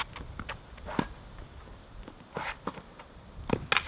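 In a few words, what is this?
tennis ball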